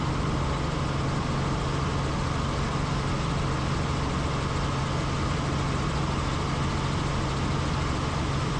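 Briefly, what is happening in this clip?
Helicopter in flight.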